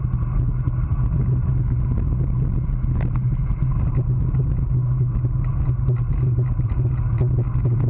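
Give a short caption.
Steady wind rumble and tyre-on-asphalt road noise picked up by a GoPro mounted on a racing road bike's handlebars, riding at about 22 to 30 mph.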